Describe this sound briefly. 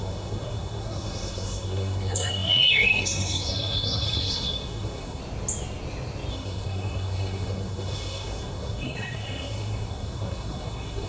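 Several wild birds chirping and trilling, their calls overlapping throughout.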